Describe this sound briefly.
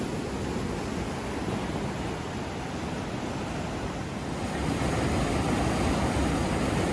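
Fast river water rushing over rock ledges and down a waterfall cascade: a steady, loud noise that swells and eases a few times.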